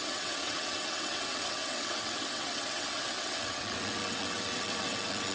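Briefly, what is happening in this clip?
Delta jointer running, its cutterhead planing the edge of a board fed across it in repeated passes, with a heavier, lower cutting sound during each pass.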